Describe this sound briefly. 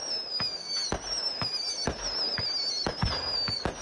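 Fireworks display.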